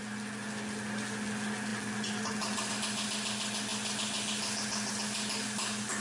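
Fried rice sizzling on a hot steel hibachi griddle, the sizzle growing louder about two and a half seconds in. Under it runs a steady low hum from the grill's exhaust hood.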